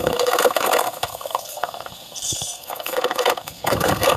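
Rapid light clicking and scraping of handwork on a spot-welded sheet-metal heater-box piece as seam sealer is smoothed out with lacquer thinner. It comes in two spells, one at the start and one from about two and a half seconds in, with a brief hiss between them.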